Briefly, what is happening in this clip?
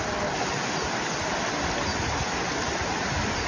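Mountain stream rushing over small rocky cascades.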